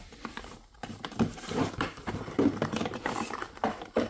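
Small cardboard boxes and packaging handled and shifted by hand: irregular light taps, scrapes and rustles, with one sharper tap a little past halfway.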